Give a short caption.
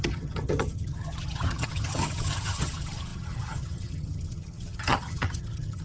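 A hooked catfish splashing and thrashing at the surface beside a boat and being scooped into a landing net, with water sloshing and scattered knocks, over a steady low hum.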